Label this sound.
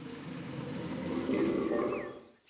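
birdsong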